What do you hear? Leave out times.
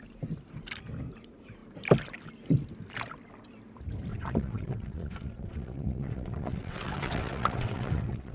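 Small wooden rowboat being rowed with rough wooden pole oars lashed on with rope.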